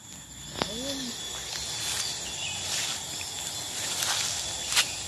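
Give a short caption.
Insects droning steadily in rural outdoor ambience.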